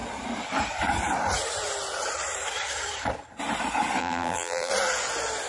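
Large-scale RC car running on dirt, a steady hiss of electric motor and tyres, with one sharp knock about three seconds in.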